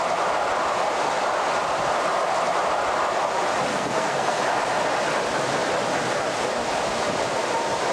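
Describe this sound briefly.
Steady noise of hurricane-force wind and rough sea, with the wind buffeting the microphone.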